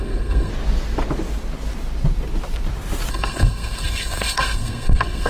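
Handling noise at a wooden pulpit: scattered knocks and rustles of papers being set down, with one loud thump about five seconds in.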